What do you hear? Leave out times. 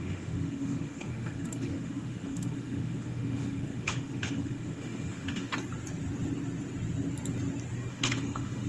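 A handful of short computer-mouse clicks over a steady low machine hum.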